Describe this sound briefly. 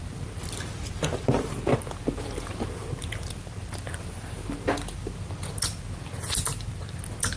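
A person eating close to the microphone.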